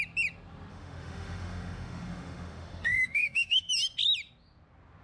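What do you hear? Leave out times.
Orange-headed thrush singing.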